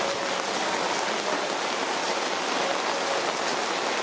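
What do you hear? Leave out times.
Steady rain falling on the leaves of a tree canopy.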